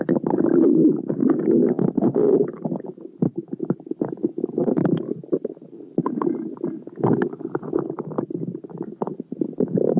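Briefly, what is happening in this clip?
Stomach and intestines gurgling and rumbling: irregular, bubbly churning with small pops as gas from swallowed air moves through the gut with the food.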